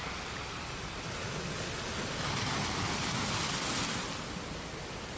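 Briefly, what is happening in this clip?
Wind and waves on open water.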